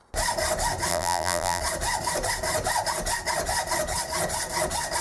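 Hacksaw cutting through the gate of a cast aluminium faceplate in quick, regular back-and-forth strokes. The sawing starts abruptly a moment in.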